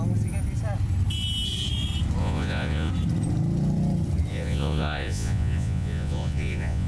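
Auto-rickshaw engine running with a steady low rumble while it creeps along in slow traffic, a horn sounding briefly about a second in, with voices nearby.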